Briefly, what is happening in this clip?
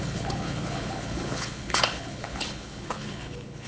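Fluorescent tube light giving a steady low electrical hum, with scattered faint clicks and crackles over it.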